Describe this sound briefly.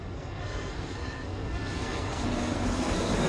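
Jet airliner flyby.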